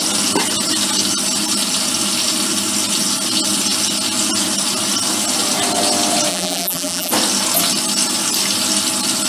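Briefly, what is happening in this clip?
Hotpoint Aquarius WMA54 washing machine running with a steady sound of water moving through it, broken by a few light clicks.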